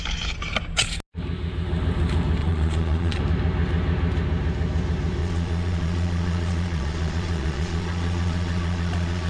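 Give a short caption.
Van engine idling steadily close by: a constant low rumble.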